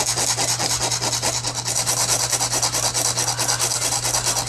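A nail file scraping in quick, even back-and-forth strokes across the tips of Gel-X soft gel nail extensions, filing and shaping them.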